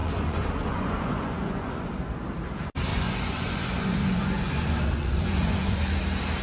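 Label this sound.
engine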